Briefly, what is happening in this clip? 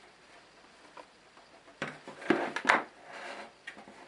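Handling noise from a Denon AVR-1602 AV receiver being turned and tipped up on a table: scattered light knocks and rubbing.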